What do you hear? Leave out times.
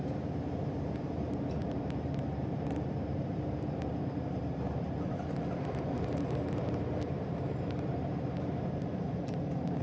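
Scania L94UB single-deck bus heard from inside while under way: its diesel engine and ZF automatic gearbox running.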